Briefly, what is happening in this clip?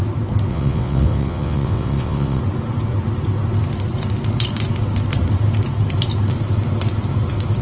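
Dried shrimp frying in oil in a nonstick pan on low heat: a steady sizzle with scattered small crackles and pops.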